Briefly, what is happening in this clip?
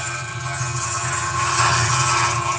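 Corded electric hair clipper running steadily as it cuts through a thick beard, a constant buzz under a hiss that swells and fades as the blades pass through the hair.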